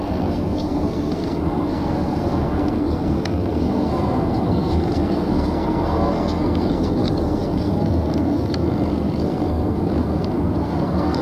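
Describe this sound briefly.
Steady low engine rumble with a humming drone, heard from behind a car's glass.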